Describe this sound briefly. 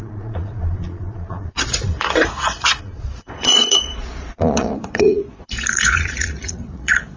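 Close-up kitchen handling sounds: a string of knocks and taps.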